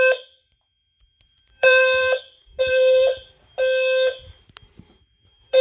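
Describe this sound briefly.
Fire alarm horns sounding in alarm in the temporal-three evacuation code.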